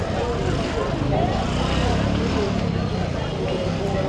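Busy street ambience: a vehicle engine running close by, a little louder in the middle, under the chatter of passing people's voices.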